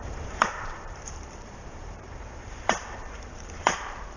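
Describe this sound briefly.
Three sharp knocks of a wooden club struck against a tree trunk: one.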